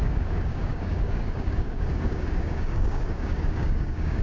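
Steady wind rush on a helmet-mounted microphone while riding a 2014 Kawasaki Versys 1000 at road speed, with the bike's inline-four engine droning underneath.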